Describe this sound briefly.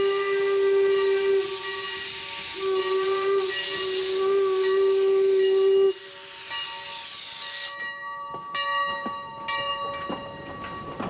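Steam locomotive No. 331 arriving: its bell rings steadily.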